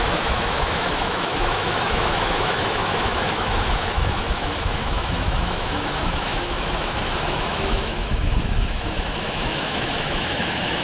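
Water from a small rock waterfall splashing into a koi pond: a steady rushing hiss.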